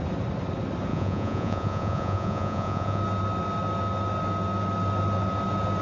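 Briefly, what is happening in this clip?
AH-1Z Viper attack helicopter in flight, heard from inside the cockpit: the steady loud drone of its twin turboshaft engines and rotor, with a constant high whine over it.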